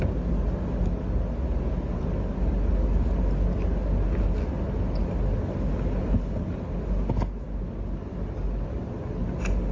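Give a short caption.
A steady low rumble throughout, with scattered faint clicks and smacks of a person chewing food.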